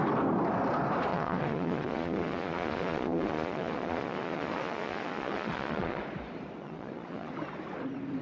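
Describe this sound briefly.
GAZ-24 Volga's engine running hard as the car speeds along.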